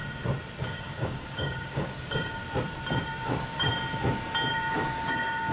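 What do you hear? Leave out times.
Steam locomotive No. 73, a 2-8-2 Mikado, pulling away with a passenger train: its exhaust chuffs grow steadily louder as it approaches.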